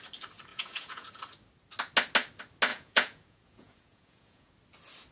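Paintbrushes and painting tools handled at the work table: a quick run of light clicks and rattles, then about six sharp taps in quick succession, like a brush knocked against a jar or palette. A short soft hiss follows near the end.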